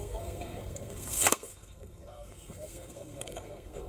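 A fishing net being handled at the edge of a wooden platform: one brief swish that ends in a sharp knock about one and a half seconds in.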